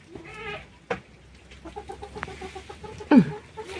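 Domestic hens clucking in a poultry shed: a short call, then a quick run of low clucks, ending in a louder squawk that drops sharply in pitch near the end.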